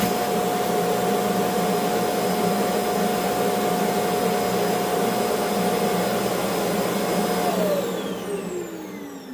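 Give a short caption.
Proscenic M7 Pro's self-emptying dock running its suction motor to empty the robot's dustbin, quite loud.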